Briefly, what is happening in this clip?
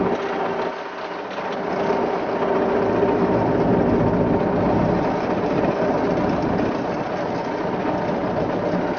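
MTZ-82 tractor's four-cylinder diesel engine running steadily, heard from inside the cab with the cab rattling around it.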